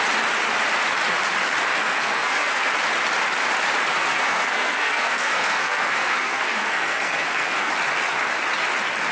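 Audience applauding steadily, then cutting off abruptly near the end.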